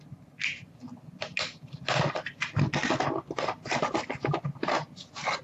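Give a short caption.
Small white cardboard box being handled and opened by hand.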